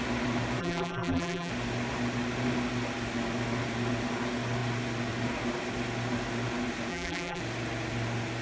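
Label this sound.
electric fan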